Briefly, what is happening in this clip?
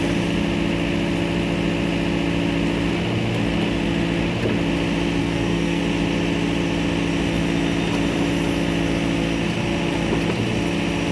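Samsung excavator's diesel engine running steadily while the hydraulics swing and tilt a tilt bucket.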